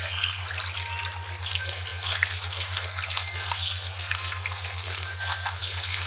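River water trickling and gurgling, with many small drips and splashes. Under it a low hum pulses rapidly and evenly throughout.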